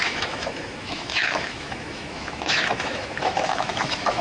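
Magazine pages being turned by hand: a few faint paper swishes about a second apart, then light paper crinkling near the end.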